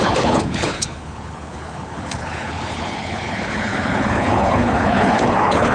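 Old 1970s Ford truck engine, flooded, being revved hard to clear it: the revs fall away sharply about half a second in, then build back up from about three and a half seconds in.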